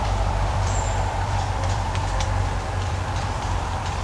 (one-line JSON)
{"title": "Vilnius, Lithuania, listening to drizzle", "date": "2020-10-17 16:15:00", "description": "standing in the autumn colored wood near big town and listening to drizzle...", "latitude": "54.66", "longitude": "25.31", "altitude": "175", "timezone": "Europe/Vilnius"}